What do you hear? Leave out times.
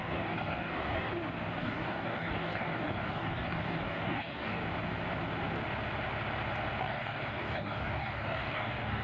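Semi-truck's diesel engine idling steadily, a loud, even low hum.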